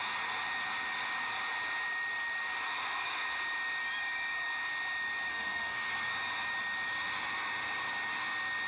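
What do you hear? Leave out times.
Hand-held hair dryer blowing steadily with a thin high whine while drying a wet cat's thick fur.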